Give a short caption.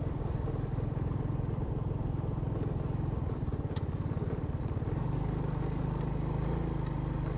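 A small engine running steadily at an even speed, with a constant low hum.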